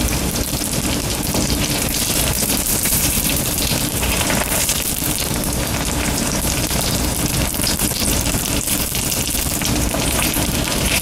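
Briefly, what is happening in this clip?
Spring rolls shallow-frying in hot oil in a sauté pan: a faint, steady sizzle with scattered crackles, a little stronger now and then.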